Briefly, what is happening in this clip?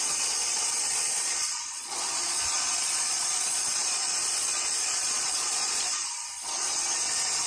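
Columbia Coatings HyperSmooth 03 LED electrostatic powder-coating gun spraying powder with a steady hiss.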